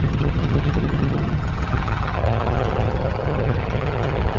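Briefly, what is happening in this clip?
Deutz-Fahr 55F tractor's diesel engine running steadily, with a fainter whine that wavers up and down in pitch.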